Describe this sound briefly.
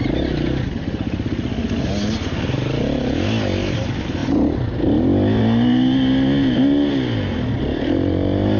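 KTM EXC-F 250 dirt bike's single-cylinder four-stroke engine heard on board, revving up and down over and over as it is ridden through rough rocky dirt.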